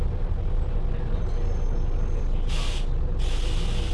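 Scania L94UB city bus's rear-mounted engine running with a steady low rumble, heard from inside the cabin. About three seconds in come two hisses of released compressed air from the bus's air system: a short one, then a longer one.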